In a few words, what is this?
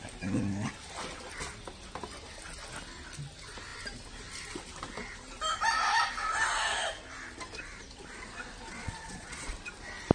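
rooster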